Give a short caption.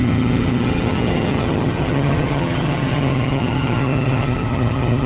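Suzuki GSX-R125 single-cylinder engine pulling the bike along, its pitch climbing and dropping sharply several times as it goes through the gears.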